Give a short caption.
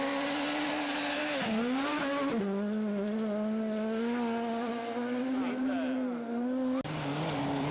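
Rally cars at full throttle on a gravel stage, one after another. The engine note climbs, drops sharply at each gear change and climbs again.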